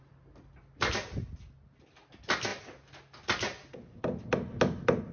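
A nail gun fires four single shots about a second and a half apart, nailing wood boards to a wall frame. Near the end a hammer taps rapidly, about six strikes a second, driving a staple that holds an electrical cable to a wooden joist.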